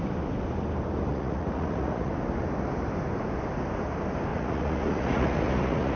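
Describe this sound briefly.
Ocean surf rolling onto a sandy beach.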